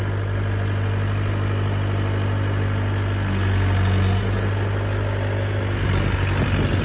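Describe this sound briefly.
Engine of a crawler-mounted pile driver rig running steadily as the machine is driven on its tracks by its side-mounted levers.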